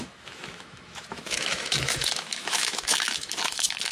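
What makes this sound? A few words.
card pack wrapper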